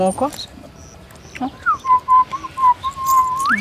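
One long whistled note, held steady for about two seconds with a slight wobble and sliding up in pitch at the end. A few words of speech come just before it.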